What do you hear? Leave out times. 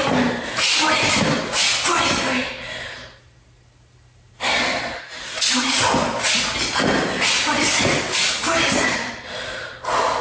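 A woman breathing hard in quick, forceful exhalations during fast V-mountain climbers.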